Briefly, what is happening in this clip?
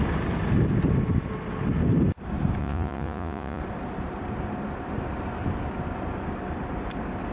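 Road traffic passing with wind rumbling on the microphone.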